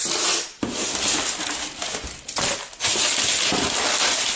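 Plastic-wrapped scrapbook paper packs rustling and crinkling as they are handled and moved, loudest a little past halfway.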